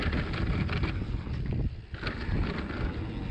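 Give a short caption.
Mountain bike riding fast down a dirt trail: wind buffets the camera microphone in a steady low rumble, while the tyres roll over the dirt and the bike rattles and knocks over bumps.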